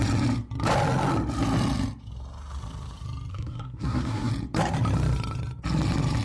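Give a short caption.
A lion roaring.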